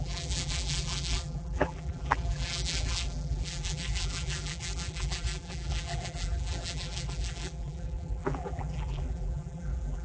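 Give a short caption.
Small bristle brush scrubbing a stone headstone and its carved lamb, in bouts of quick, light back-and-forth strokes with short pauses between, over a steady low rumble.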